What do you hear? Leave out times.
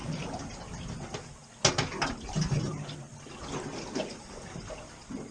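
Water sloshing and slapping against a small boat's hull as it rocks at sea, in uneven surges, with a few sharp knocks on the boat.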